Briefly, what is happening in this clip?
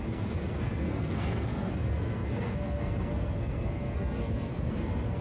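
CSX maintenance-of-way rail train rolling slowly past, a steady loud rumble of wheels on the track.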